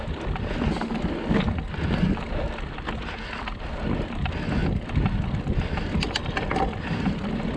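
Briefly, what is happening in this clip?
Wind buffeting the microphone: an uneven low rumble, with a few faint clicks.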